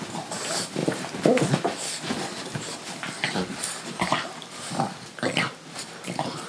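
Two small dogs play-fighting over a rope toy, making short, irregular vocal noises: brief higher-pitched squeaks mixed with lower grunting sounds.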